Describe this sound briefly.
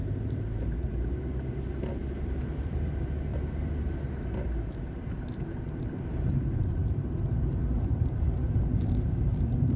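Road noise heard from inside a moving car.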